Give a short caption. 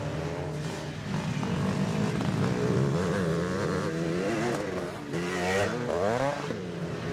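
Several vintage twinshock motocross bikes racing, their engines overlapping and revving up and down in pitch as they work through a bend.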